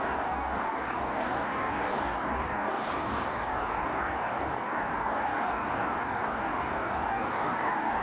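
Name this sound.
bird calls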